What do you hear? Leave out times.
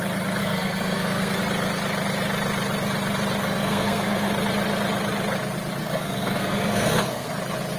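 John Deere compact tractor's diesel engine labouring in mud.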